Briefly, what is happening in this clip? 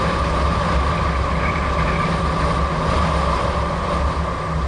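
Gotway MSP electric unicycle riding at steady speed: the hub motor gives a steady high whine over a constant rumble of tyre and wind noise on the microphone.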